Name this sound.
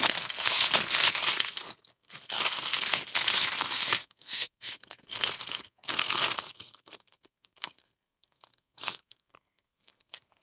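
plastic bag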